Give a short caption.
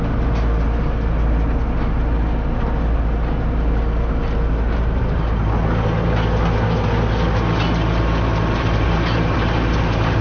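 Tractor engine running steadily under a constant low hum, with rattling and clicking over it.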